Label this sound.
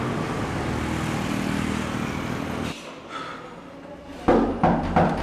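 door knock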